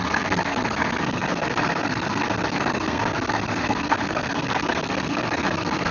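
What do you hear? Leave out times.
Air-blown lottery draw machine running: a steady rush of air with many small plastic balls clattering against the clear drum. It starts abruptly.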